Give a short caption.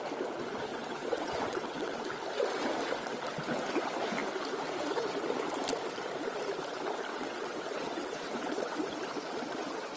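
Water of a small, shallow stream running steadily, with a few faint sharp clicks.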